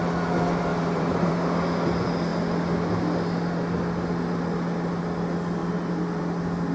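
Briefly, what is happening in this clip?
Running noise inside a Škoda 30T ForCity Plus tram in motion: a steady rumble under a constant low hum.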